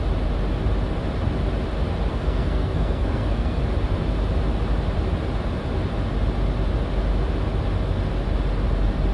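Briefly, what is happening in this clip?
Steady flight-deck noise of a Boeing 737-800 in flight: an even rush of air and engine noise with a strong low rumble.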